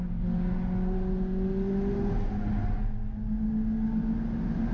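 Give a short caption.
Peugeot 306 GTi6's 2.0-litre 16-valve four-cylinder engine running hard, heard from inside its stripped cabin at speed. The engine note climbs slowly and drops back several times, over a steady roar of tyres and road.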